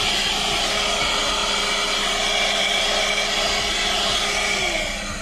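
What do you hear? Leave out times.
Piranha PVC-4005 12-volt cigarette-lighter car hand vacuum running steadily, its nozzle drawn over footwell carpet.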